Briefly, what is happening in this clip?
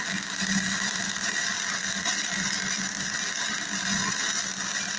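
Flux-core arc of a Hobart Handler 120 wire-feed welder running on DCEN, crackling steadily as a bead is laid.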